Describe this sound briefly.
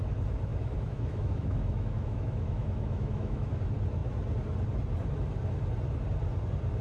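Semi truck cruising, heard from inside the cab: a steady low engine and road rumble with a constant hum that does not change pitch.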